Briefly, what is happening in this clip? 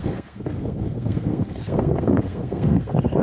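Wind rushing over the microphone of a skier's camera during a downhill run, mixed with the rush of skis on packed snow.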